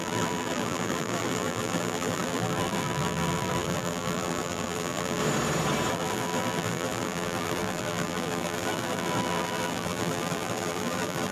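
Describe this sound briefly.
Manual vertical milling machine running.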